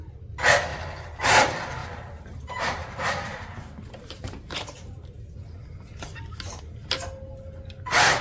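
Electric radio-controlled car driving across a hard floor in short throttle bursts, giving several loud short noisy bursts, the loudest about a second in and near the end.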